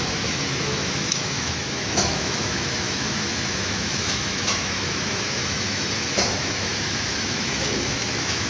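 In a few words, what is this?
hiss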